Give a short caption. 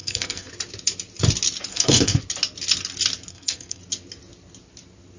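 Steel handcuffs and their connecting chains clinking and rattling in short bursts as the cuffs on the wearer's wrists are worked at to get free of them, with quiet gaps between.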